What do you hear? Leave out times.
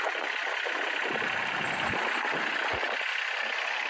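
New Holland TZ25DA compact diesel tractor running as it drives, with gravel crunching under its tyres and a few irregular low thumps.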